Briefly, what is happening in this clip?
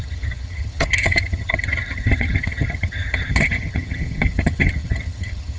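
Handling noise from a pole-mounted camera: a steady low rumble of wind and pole movement, with a few sharp knocks and scrapes.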